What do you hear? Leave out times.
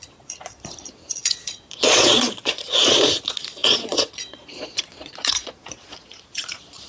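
Close-miked crunching and crackling of a langoustine's shell being cracked and peeled apart by hand.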